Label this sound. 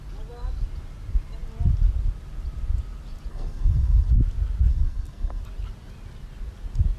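wind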